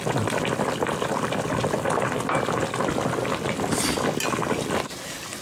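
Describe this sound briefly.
A pot of broth bubbling at a steady boil, with scattered sharp clicks of chopsticks against the bowl.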